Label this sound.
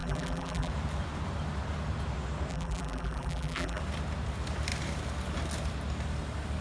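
truck engine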